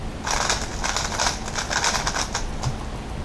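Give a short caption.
3x3 speed cube being turned fast by hand.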